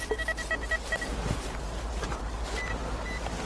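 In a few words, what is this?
metal detector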